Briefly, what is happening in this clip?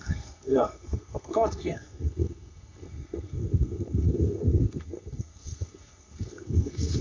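Petrol poured from a plastic canister into a generator's fuel tank, glugging in uneven bursts, with clicks and knocks from handling the canister.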